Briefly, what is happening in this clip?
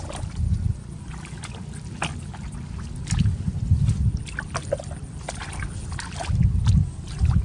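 Irregular splashing and squelching of hands and feet groping through shallow muddy water, a scatter of short wet slaps and clicks. Low rumbles on the microphone swell up several times underneath.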